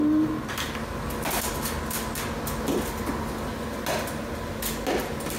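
Light, sharp clicks and taps, irregular and about one a second, from a small plastic toy being handled and swung.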